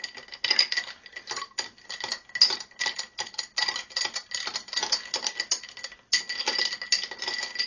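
Metal bar spoon stirring ice in a pint mixing glass: a quick, continuous clinking of ice and spoon against the glass, with a ringing tone from the glass. The clinking breaks off briefly about six seconds in. The stirring chills and dilutes a Manhattan before it is strained.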